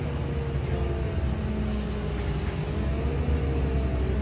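A transit bus's Cummins ISL diesel engine and Allison B400R6 automatic transmission running under way, heard from inside the cabin: a steady low drone with a whine that eases down in pitch, then climbs again in the second half.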